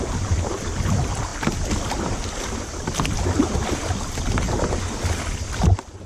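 River water splashing and lapping around an inflatable raft, with wind rumbling on the microphone. A sharp knock comes about six seconds in, after which the sound turns quieter and muffled for about a second.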